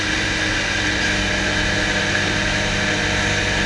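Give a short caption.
Steady drone of forest-machine diesel engines, a Ponsse Ergo harvester and a Ponsse forwarder idling or working.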